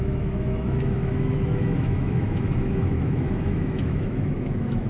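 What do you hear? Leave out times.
CLAAS Axion 930 tractor's six-cylinder diesel engine running steadily as the tractor moves off, heard from inside the cab.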